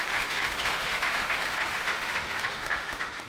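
Audience applauding: many people clapping at once, tailing off and stopping near the end.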